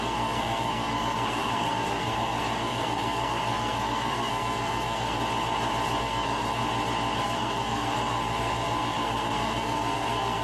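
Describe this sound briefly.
A steady machine hum that holds several constant tones and never changes in level.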